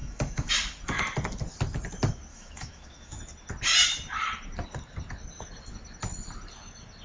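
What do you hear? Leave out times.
Typing on a computer keyboard: an irregular run of key clicks as a short message is typed.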